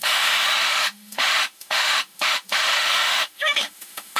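A loud, even hiss like rushing air that cuts in and out abruptly about six times, then runs on steadily near the end.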